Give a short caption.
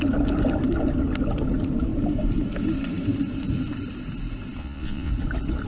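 Underwater ambience of a scuba dive.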